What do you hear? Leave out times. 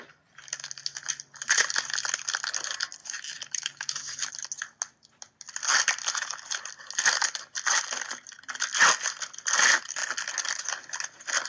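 Foil trading-card pack wrapper crinkling loudly as it is handled and torn open, in two long stretches with a short pause between.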